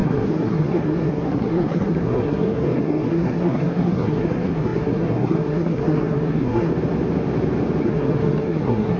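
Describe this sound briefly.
Steady cabin noise of a Bombardier CRJ700 regional jet in flight, heard from a window seat: an even, low rush of airflow and the hum of its rear-mounted GE CF34 turbofan engines, with the aircraft in descent.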